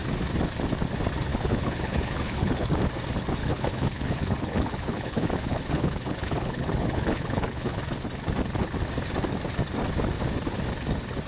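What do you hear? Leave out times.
Class 20 diesel locomotive running on the move, its engine noise mixed with the rumble of wheels on the rails, with a thin steady high-pitched whine over it.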